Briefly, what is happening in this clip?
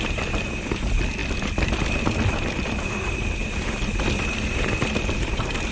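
Mountain bike descending a dry dirt singletrack at speed: tyres rolling and rattling over the loose, bumpy trail, with wind rushing over the microphone.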